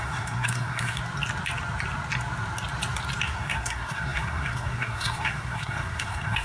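A cat chewing pieces of cooked shrimp: many small irregular clicks of eating, over a steady low hum.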